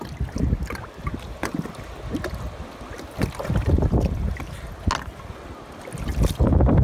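Wind gusting against the microphone, with a few sharp clicks and scrapes from a knife scraping parasites off a hawksbill sea turtle's flipper scales. The loudest gust comes near the end.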